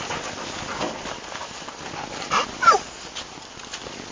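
Dog giving two short, high whines that fall in pitch, close together about two and a half seconds in, while excitedly jumping up.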